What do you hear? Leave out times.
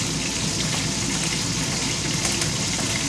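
Food frying in oil in a frying pan, a steady sizzle.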